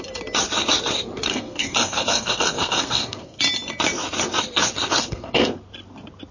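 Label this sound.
horseshoe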